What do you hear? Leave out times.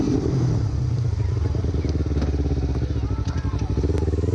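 Sport motorcycle engine heard from the rider's position.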